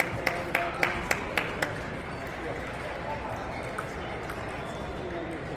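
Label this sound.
table tennis ball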